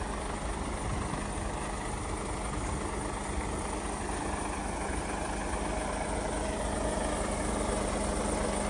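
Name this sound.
truck engine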